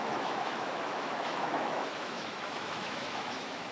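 Steady outdoor ambient noise by open water, an even hiss with no distinct events, dropping slightly about halfway through.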